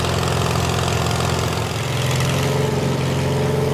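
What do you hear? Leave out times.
Boom truck's engine running steadily while its crane hoists a section of the bow.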